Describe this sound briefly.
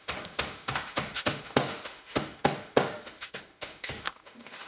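Wooden rolling pin pounded end-down into a plastic tub, crushing digestive biscuits.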